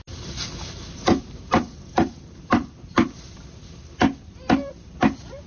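Chopping with a blade: nine sharp strikes at about two a second, five, then a short pause, then four more.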